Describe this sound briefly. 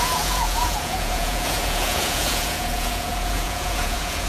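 Fast ferry Rathlin Express under way: its engines run steadily, a low rumble with a constant high whine, over a hiss of wind and water rushing past the hull.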